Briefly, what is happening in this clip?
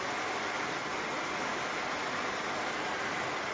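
Steady in-flight cabin noise of a Tecnam P2002 Sierra light aircraft, heard from inside the cockpit. Its Rotax 912 flat-four engine and propeller drone on evenly under the rush of air past the airframe, with no change in power.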